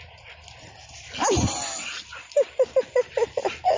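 Dogs barking while playing: one loud bark that falls in pitch about one and a half seconds in, then a quick run of short barks in the last second and a half.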